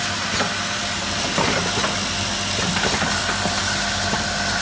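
Automatic aluminum tube laser marking machine running: a steady mechanical hum with light clicks and rattles, and a steady higher whine that comes in about three seconds in.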